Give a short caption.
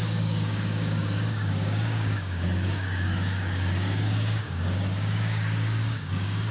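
Truck engine running under load as it climbs a muddy dirt track: a steady low drone whose pitch drops and rises again several times as the engine strains and eases.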